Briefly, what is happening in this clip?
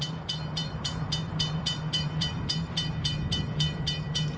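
Diesel locomotive approaching at slow speed, its engine running with a steady low drone that grows louder as it nears, while its bell rings continuously.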